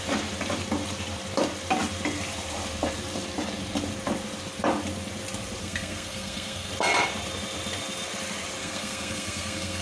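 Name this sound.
frying food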